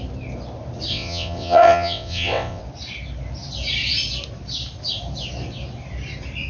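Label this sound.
chirping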